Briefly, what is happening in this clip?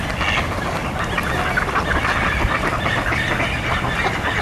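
A flock of mallards quacking, many short calls overlapping, over a steady low rumble.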